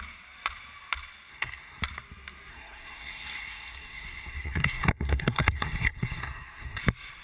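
Ice hockey skates scraping and cutting across rink ice, heard from a player's helmet, with sharp clicks about every half second at first. About four and a half to six and a half seconds in comes a burst of sharp knocks and clatter from sticks and boards as play closes in along the boards.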